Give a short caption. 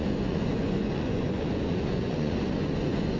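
Sandblasting rig's compressed-air supply running with a steady low rushing noise, air blowing out past the worn seal at the blast hose's nozzle coupling.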